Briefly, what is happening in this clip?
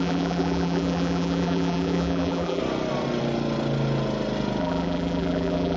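Ryobi 2300 inverter generator's engine running steadily under load.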